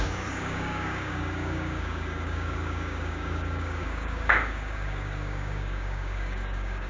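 BMW E92 3 Series engine running at idle, its note shifting about four seconds in as the car pulls away, with one short sharp click soon after.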